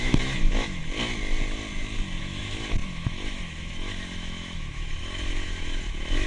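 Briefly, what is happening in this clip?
Dirt bike engine under way, revving up and dropping back as the rider works the throttle.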